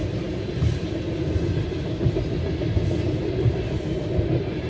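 Freight train of loaded tank cars rolling past: a steady low rumble broken by irregular wheel thumps, heard muffled from inside a car.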